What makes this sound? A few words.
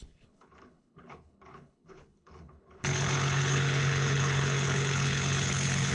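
wood lathe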